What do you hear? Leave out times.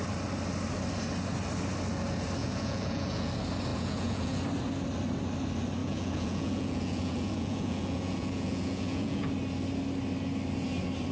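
Hyundai Robex hydraulic excavator's diesel engine running steadily under load with its hydraulics while the bucket digs into a dirt bank.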